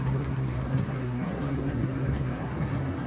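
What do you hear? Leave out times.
Land Rover Defender's diesel engine running as it drives up a rough dirt track, heard from inside the cabin.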